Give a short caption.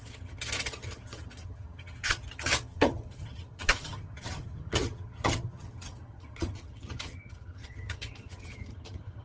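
Foil-faced sound-deadening sheet being pressed and smoothed by hand onto a van's bare steel side panel: irregular crinkles, taps and knocks.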